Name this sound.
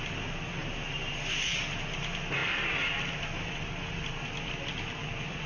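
machinery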